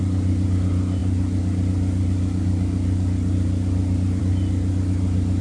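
Low, steady hum with no change in level.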